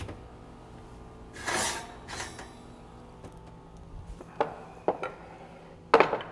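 A ceramic baking dish handled with a cloth and set down on a wooden cutting board: a few light knocks and a louder clatter near the end, with a brief whoosh about two seconds in.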